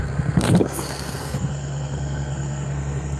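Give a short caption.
Boat engine running steadily with a low hum.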